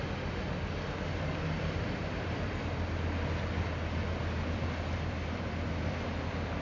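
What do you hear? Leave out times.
Twin Caterpillar 3512 diesel engines of a loaded inland container motor ship droning steadily as it passes under way, the low hum growing a little louder as the ship comes closest, over a rush of water and wind.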